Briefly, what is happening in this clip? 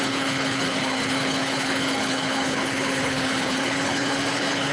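Vitamix high-power countertop blender running steadily, puréeing cooked kabocha squash with nut milk into a thick soup.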